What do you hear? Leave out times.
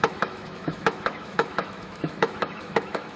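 Computer-controlled webbing cutting and punching machine running.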